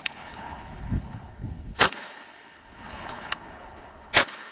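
Two shots from a Beretta A300 Ultima Patrol semi-automatic 12-gauge shotgun, one about two seconds in and another just over two seconds later. These are the high-velocity shell and then the double-aught buckshot, following a target load fired just before.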